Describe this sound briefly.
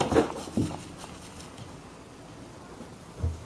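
A cat playing indoors, knocking against things.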